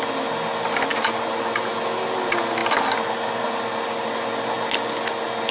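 Light clicks and taps of a speaker crossover circuit board, with its copper coils, being handled and set down on the bench, scattered over a steady hum.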